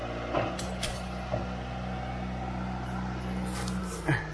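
John Deere log skidder's diesel engine running, its note rising slightly just under half a second in and dropping off about four seconds in, with a few sharp metal knocks.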